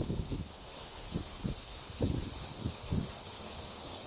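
A steady high hiss with a few soft, irregular low knocks.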